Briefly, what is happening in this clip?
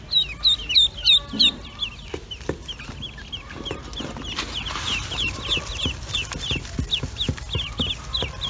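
A group of newly hatched ducklings peeping continuously.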